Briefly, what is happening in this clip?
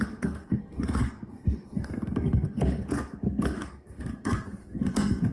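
A GAN Megaminx (dodecahedral twisty puzzle) being turned one-handed: a fast, irregular run of plastic clicks and clacks as its faces turn, with a few louder knocks among them.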